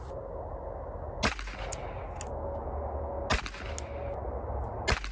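Three shots from a Ruger Wrangler .22 LR single-action revolver, spaced about one and a half to two seconds apart, with a few light clicks after the first shot.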